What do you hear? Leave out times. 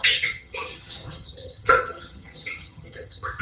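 A thin stream of water running from a shower tap and splashing on the tiles, with a cat lapping at the stream, giving many small irregular wet clicks and splashes.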